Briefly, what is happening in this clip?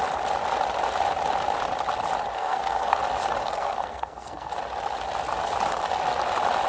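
Plastic toy trucks hitched in a line rolling over rough concrete paving: a steady rolling noise of hard plastic wheels, with the loose plastic figures in their tipper beds shaking.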